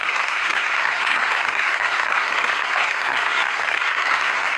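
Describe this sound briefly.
Audience applauding, a dense and steady clapping.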